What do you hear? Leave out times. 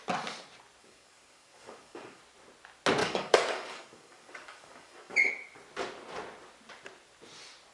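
Clatter and knocks of household objects being picked up and set down on a kitchen counter, in several bursts.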